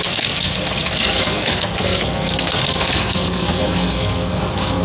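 Automatic car wash's soft-cloth strips slapping and swishing over a vehicle's body in spraying water, with irregular sharp slaps over a steady hum of the wash machinery.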